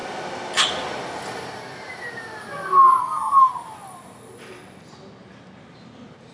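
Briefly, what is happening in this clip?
Wood lathe turning a walnut jar lid while a hand-held turning tool cuts across its face, giving four long bursts of scraping shaving noise.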